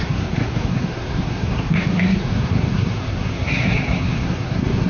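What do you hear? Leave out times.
Tabby cat purring steadily close to the microphone, with scattered crunchy chewing sounds as it gnaws a string cat treat.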